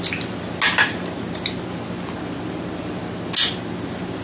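Metal chopsticks clicking against dishes: a few light taps, two close together about a second in and a sharper, louder click near the end as the chopsticks hit the small sauce bowl.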